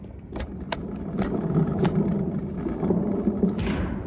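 Handling noise from the recording phone being picked up and turned: a low rubbing rumble with several sharp clicks and knocks in the first half.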